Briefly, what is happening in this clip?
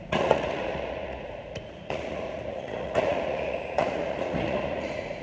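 Badminton rackets striking a shuttlecock during a rally.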